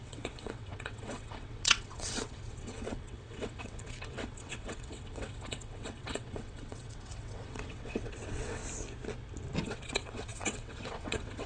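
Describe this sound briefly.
Close-miked chewing and biting of a person eating cheese tteokbokki in sauce and a fried cheese stick, with mouth sounds and scattered sharp clicks.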